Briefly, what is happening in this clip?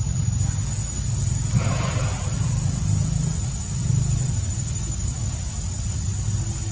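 Steady high-pitched insect drone from crickets or cicadas, over a low rumble.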